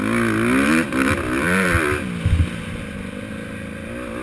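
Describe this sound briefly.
Honda CRF150R dirt bike's single-cylinder four-stroke engine revving up and down along a trail, its pitch rising and falling with the throttle, with several louder full-throttle stretches and scattered short knocks from bumps.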